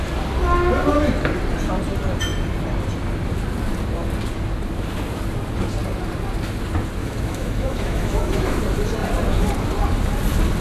paris, rue au maire
narrow road with cobbled pavement and all chinese shops. a transport waggon passes by and stops as it loads nearly falls down
international cityscapes - sociale ambiences and topographic field recordings